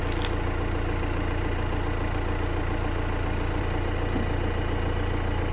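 Car engine idling steadily, a continuous low hum.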